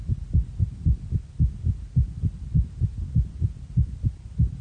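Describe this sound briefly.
Human heartbeat, heard as close, regular low thuds of the heart of a person with a sunken chest (pectus excavatum).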